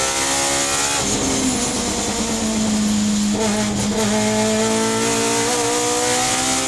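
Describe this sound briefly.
Subaru BRZ race car's short-stroke 2-litre flat-four boxer engine, with individual throttle bodies and a 4-1 exhaust, heard from inside the cabin under hard acceleration. Its pitch climbs and drops sharply several times as the sequential gearbox shifts, with one stretch of lower revs off the throttle.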